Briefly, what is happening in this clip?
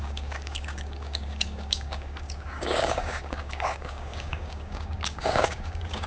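Close-miked chewing of slipper lobster meat dressed with scallion oil: many small wet, crackly mouth clicks, with a few louder clusters.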